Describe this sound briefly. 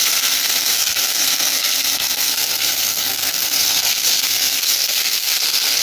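Masala-coated potato pieces deep-frying in hot oil in a kadai: a steady sizzle of bubbling oil that swells louder a few times.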